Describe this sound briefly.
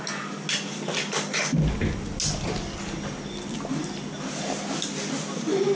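Dungeness crab shell cracking and clicking as its legs and body are broken apart by hand and the meat pulled out: scattered sharp snaps.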